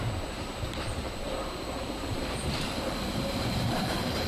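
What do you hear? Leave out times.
SOB RABe 526, a Stadler FLIRT electric multiple unit, rolling slowly along the platform. There is a steady rumble and clatter of wheels on rails, growing a little louder as it passes close.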